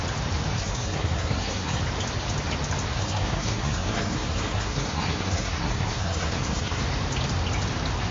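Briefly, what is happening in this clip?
Steady rain falling on broad grapevine leaves: a dense patter of separate drop taps over an even hiss, with a low rumble underneath.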